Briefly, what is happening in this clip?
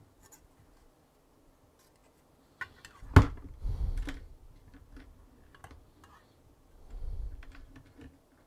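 Handling noise of a phone camera being moved about and set down on a desk.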